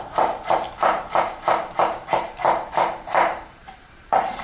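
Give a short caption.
Broad-bladed kitchen knife chopping tomatoes on a wooden cutting board.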